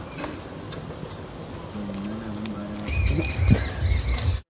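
Rural outdoor ambience with birds: a quick high trill just after the start, then a run of short, arched calls repeating from about three seconds in over a low rumble, before the sound cuts off abruptly.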